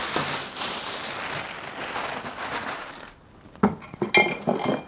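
Small metal parts being handled and set into a plastic storage tote: a rustling hiss, then near the end a quick run of sharp metallic clinks and clatters with a bright ring.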